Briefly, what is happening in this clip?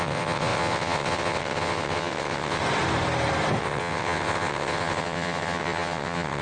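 KiHa 40 diesel railcar running, its diesel engine droning steadily with a few short knocks.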